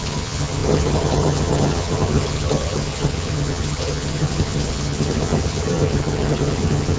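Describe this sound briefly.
Steady rain falling, with rolling thunder.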